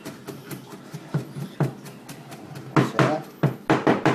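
Kitchen knife mincing garlic on a cutting board: light, irregular taps, then a run of louder, quicker chops, about five a second, starting about three seconds in.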